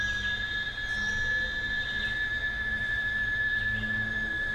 Cruz das Almas, BA, Brasil - Mata de Cazuzinha
Captação feita na Mata de Cazuzinha, zona de preservação em Cruz Das Almas-Bahia. Captacao feita com um PCM DR 40
Bahia, Brazil, 2 March